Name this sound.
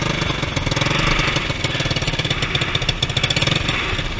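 motorcycle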